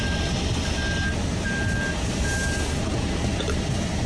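A Toyota car's in-cabin reverse-gear beeper sounding a row of short, evenly spaced high beeps, about one a second, over the low hum of the car. The beeps stop a little before three seconds in, and a brief click follows near the end.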